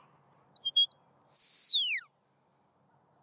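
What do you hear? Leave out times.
A handler's sheepdog whistle giving a series of herding commands to a border collie working sheep: about ten separate blasts with pauses between, some sliding sharply down in pitch, some held as steady notes, and one quick rising whistle.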